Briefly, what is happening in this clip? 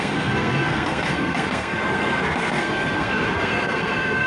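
Railway level crossing bells ringing in a steady, rapidly repeating pulse.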